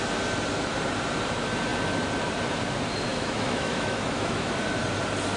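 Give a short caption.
Plastic film printing machine running steadily, its rollers and drives making a constant dense whir.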